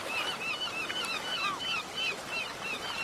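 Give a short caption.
A flock of wild birds calling: many short, overlapping calls that rise and fall in pitch.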